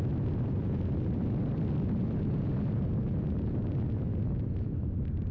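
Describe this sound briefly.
Race car engine running hard at full throttle, heard from inside an open cockpit with wind buffeting the microphone.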